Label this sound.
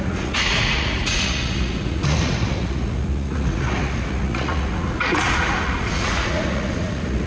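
ice skates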